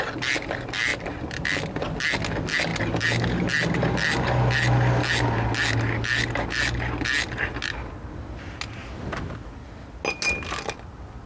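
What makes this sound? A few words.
ratchet wrench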